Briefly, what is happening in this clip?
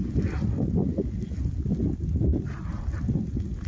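Advancing lava flow front crackling and popping as its glowing crust breaks up and the grass along its edge burns, over a low rumbling noise. The crackles are irregular.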